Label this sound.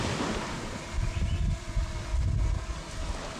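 waves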